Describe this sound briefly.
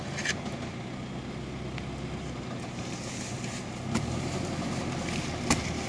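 Sharp metal clinks and scrapes of a winch shackle and hook being fitted to a rope around a log, over the steady idle of a Toyota Land Cruiser's diesel engine.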